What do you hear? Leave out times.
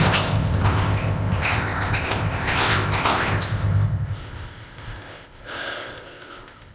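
Sectional garage door rolling up its steel tracks with its opener trolley disengaged by the emergency release.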